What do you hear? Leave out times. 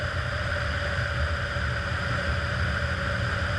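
Kitfox IV floatplane's engine and propeller running steadily in cruise flight, a constant even drone.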